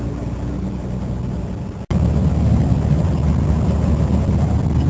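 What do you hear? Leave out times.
1955 Fargo pickup's 251 flathead six running steadily under way, heard from inside the cab with road noise.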